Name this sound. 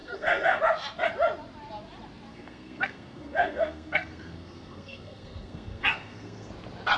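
dog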